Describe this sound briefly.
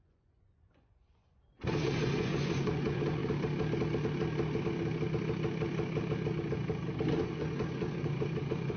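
Honda ATC250R three-wheeler's two-stroke engine starting from cold.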